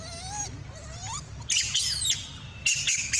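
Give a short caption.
Young long-tailed macaque crying.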